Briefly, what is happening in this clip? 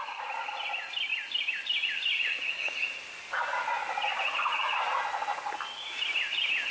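Wild turkey gobblers gobbling again and again in the woods, over a higher, fast-repeating call and some sharp short clicks.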